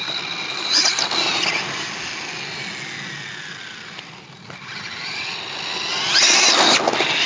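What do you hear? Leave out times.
Nikko Bison RC buggy converted to a 3300kv sensorless brushless motor and 60 A controller on a 2S lipo, its motor whining high as it speeds past on asphalt with tyre noise. It makes about five passes, each swelling to a peak and fading, the whine dropping in pitch as the buggy goes by.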